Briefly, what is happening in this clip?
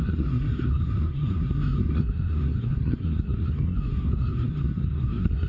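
Steady wind rushing over the microphone of a camera mounted on a paraglider pilot in flight, a loud, even low rush without breaks.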